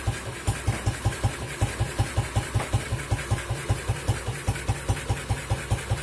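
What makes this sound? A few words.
motorcycle engine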